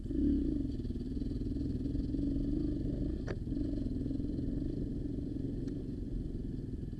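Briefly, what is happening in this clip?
Dirt bike engine idling steadily.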